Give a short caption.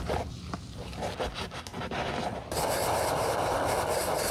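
A terry-cloth towel rubbing over the smooth leather of a white leather sneaker in repeated strokes, with a couple of short pauses.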